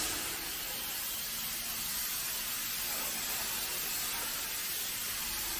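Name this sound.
sewing machine motor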